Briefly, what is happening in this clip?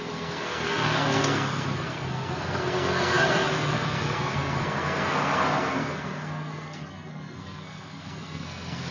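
Motor traffic.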